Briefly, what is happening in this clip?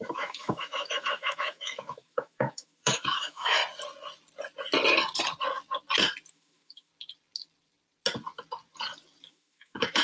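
Metal spatula scraping and tapping on an electric griddle as it works under a frying cheese crust, in short irregular bursts with a few sharp clicks.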